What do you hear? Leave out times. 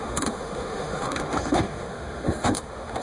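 Scattered light clicks and taps of plastic dash trim being handled and lined up, with a few sharper clicks over a faint background.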